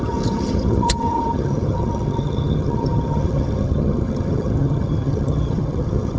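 A motor running steadily, with a thin high whine that breaks on and off over a low drone, and one sharp click about a second in.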